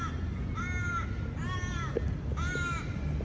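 A crow cawing over and over, about one caw a second, five caws in all. A single sharp click about halfway through is the loudest instant.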